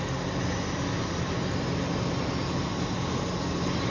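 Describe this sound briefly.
Tractor diesel engine and sugar beet harvester running steadily at close range, a constant engine drone with the harvester's machinery noise over it while it digs beets.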